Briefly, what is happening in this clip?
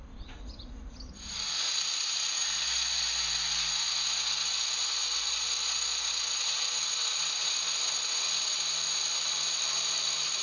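Handheld angle grinder working a granite countertop slab.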